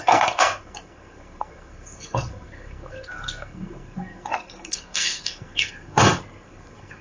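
Hard plastic clicks and knocks from a toy car being handled: a quick cluster of clicks at the start as AA batteries are pressed into its spring-contact battery compartment, then scattered taps and a sharp knock about two-thirds of the way through as the plastic body is turned over and put down.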